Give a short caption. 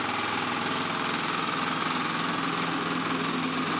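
The 13 hp diesel engine of a mini crawler air-blast sprayer running steadily under load, with the strong rush of its blower fan driving out the spray mist. The engine's pitch shifts slightly now and then.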